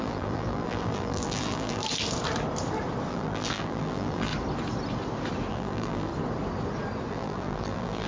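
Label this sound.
running water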